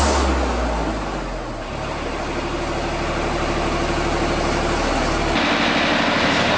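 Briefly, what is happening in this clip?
Wood-Mizer LT40 Wide band sawmill running at full throttle while its band blade cuts through a white oak log.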